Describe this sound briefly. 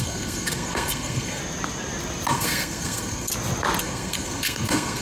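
Tennis groundstroke rally on an outdoor hard court.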